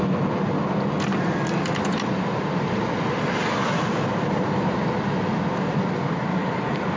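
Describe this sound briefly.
Stock 2003 Toyota Camry's engine and road noise heard inside the cabin, a steady hum while driving with no clear rev.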